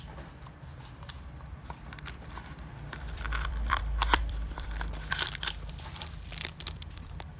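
Cardboard box and plastic wrapper of a piston ring kit being handled and opened: crinkling and crackling, with many small clicks that are busiest in the middle and later part.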